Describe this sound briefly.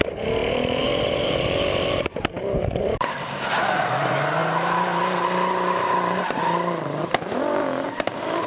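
BMW E36 drift car's engine revving up and down through a drift, with its tyres squealing.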